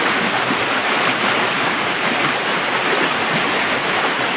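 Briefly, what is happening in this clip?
A river flowing steadily, an even rush of running water.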